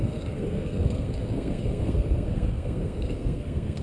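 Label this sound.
wind noise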